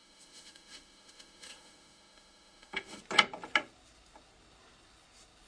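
A short run of sharp metallic clacks and rattles, about three seconds in, as a steel workpiece is handled in a cast-iron machine vise.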